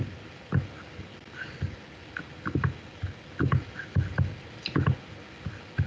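Clicking and tapping on a computer: about a dozen irregular sharp clicks, each with a dull knock, some in quick pairs.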